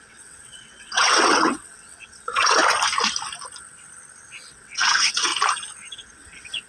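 Legs wading through shin-deep water: three sloshing splashes, a second or two apart, as a person steps forward.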